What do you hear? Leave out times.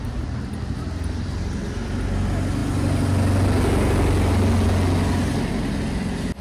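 Street traffic: a motor vehicle passes close on a wet road.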